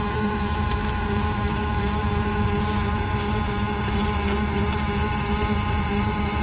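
Robotic arc welding on steel plate: the welding arc burns continuously, a steady buzzing hiss over a steady hum, with no breaks.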